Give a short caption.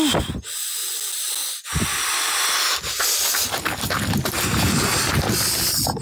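Breathy hissing exhales close to a phone's microphone.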